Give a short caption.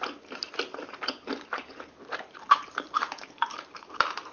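A person chewing mouthfuls of stir-fried kimchi and sliced pork belly: a steady, irregular run of short crunchy clicks and mouth noises.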